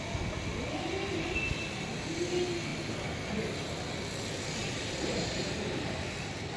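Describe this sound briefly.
Steady outdoor background noise, a continuous hiss and rumble typical of distant city traffic.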